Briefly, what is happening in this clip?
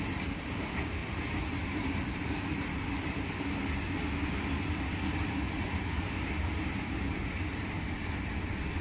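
Loaded open freight wagons rolling past on the rails: a steady rumble and rattle of wheels.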